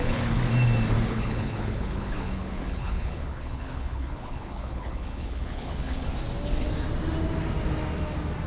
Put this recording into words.
the mall, Walking in different shops, Traffic Sound